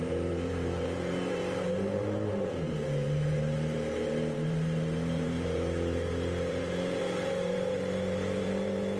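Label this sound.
car engine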